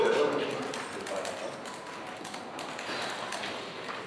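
A brief voice at the start, then a pause filled with low room murmur and faint light tapping.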